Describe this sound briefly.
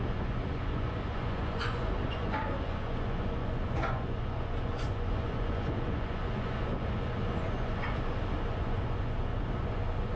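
Semi-truck diesel engine idling steadily, a low even rumble.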